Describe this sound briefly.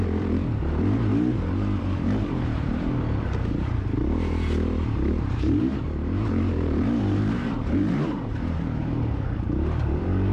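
Honda CRF450 single-cylinder four-stroke dirt bike engine under load on a trail ride, revving up and falling back repeatedly as the rider works the throttle through the gears.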